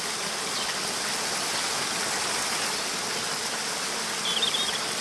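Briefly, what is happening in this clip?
Waterfall rushing steadily over rocks into a pool.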